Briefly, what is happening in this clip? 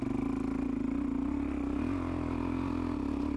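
Single-cylinder four-stroke trail bike engine running steadily at nearly constant revs.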